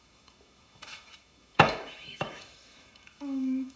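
An aluminium soda can set down on the table with one sharp knock, followed by a second lighter knock about half a second later. Near the end, a short hummed "mm".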